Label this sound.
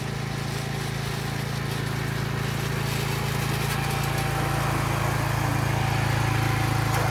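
cylinder mower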